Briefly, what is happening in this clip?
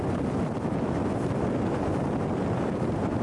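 A 90 hp outboard motor pushing a small open motorboat at speed, steady and loud, mixed with wind buffeting the microphone and water rushing past the hull.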